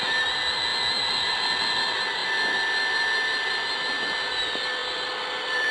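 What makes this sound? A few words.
robot vacuum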